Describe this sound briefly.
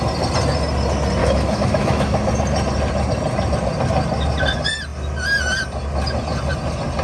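Heavy diesel earthmoving machinery, a dump truck and a crawler bulldozer, running steadily under load as a load of sand is tipped and pushed, with a couple of brief high squeals late on.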